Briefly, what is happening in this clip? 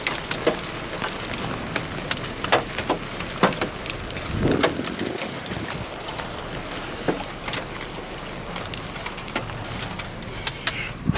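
Heavy rain falling, with large drops striking close by as irregular sharp taps over a steady hiss.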